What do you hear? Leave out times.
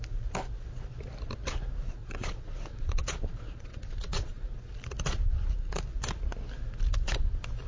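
Folding knife with a 20CV steel blade scraping and shaving wet, partly frozen dead wood in repeated short strokes at irregular intervals. It is the sound of whittling away the soaked outer layer to get to dry wood inside.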